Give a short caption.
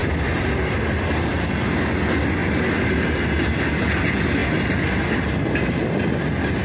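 Freight train of open gondola wagons rolling past close by, its wheels running steadily over the rails.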